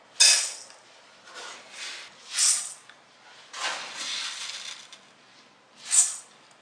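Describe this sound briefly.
Uncooked rice grains poured from a plastic bag into a stainless steel bowl, in a series of short rattling, hissing pours.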